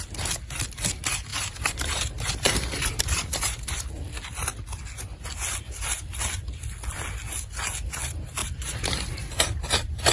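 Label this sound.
digging tool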